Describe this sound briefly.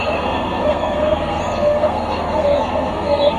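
Birds calling: short repeated chirps in clusters over a steady background hiss.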